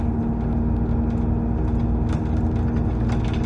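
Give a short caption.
Dennis Trident double-decker bus on the move, heard from on board: a steady engine and driveline hum with a constant whine, and the rattle of the bus's body and fittings.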